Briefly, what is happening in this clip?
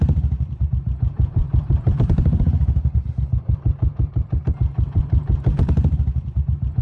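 Royal Enfield single-cylinder motorcycle engine running with its steady low thump as the bike is ridden.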